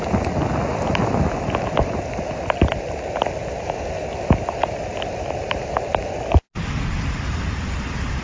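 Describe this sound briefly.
Heavy rain over rushing floodwater.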